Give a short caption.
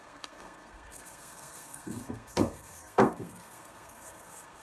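Hand patting seasoning onto raw steaks in a skillet.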